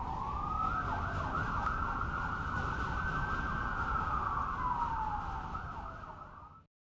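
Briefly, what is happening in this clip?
Emergency vehicle siren in a city.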